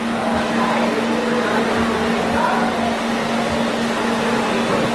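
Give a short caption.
Steady machine hum holding one low tone, like a fan or motor running, with faint voices in the background.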